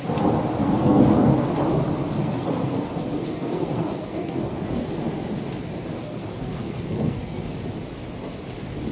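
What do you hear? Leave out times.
Thunder rumbling over steady rain.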